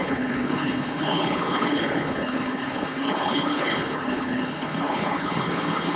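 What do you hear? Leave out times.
Upright vacuum cleaner running over carpet.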